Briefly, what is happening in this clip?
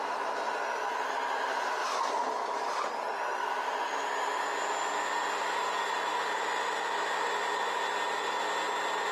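Makoloce centrifugal juicer's motor running on its lowest speed with a steady whir. Its pitch dips briefly a few times as orange pieces are pressed down the chute, with a few knocks from the pusher.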